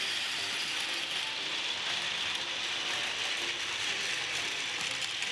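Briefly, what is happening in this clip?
Several Plarail 100 series Shinkansen toy trains running at once on plastic track: the steady whirring clatter of their small battery motors and plastic gearboxes.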